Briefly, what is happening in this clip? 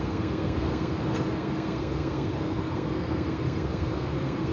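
Steady low rumble of a large cruise ship under way, mixed with wind on the microphone and a faint steady hum.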